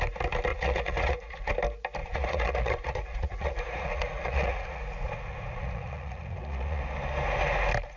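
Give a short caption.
Underwater, a low steady engine drone from the towing boat.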